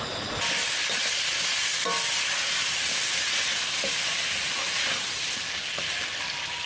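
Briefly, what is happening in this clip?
Pork rib pieces sizzling as they fry in a pan, with now and then the short scrape or knock of a spatula stirring them.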